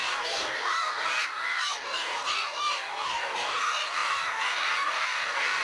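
A crowd of schoolchildren shouting and cheering in high voices, many overlapping yells that merge near the end into one long held shout.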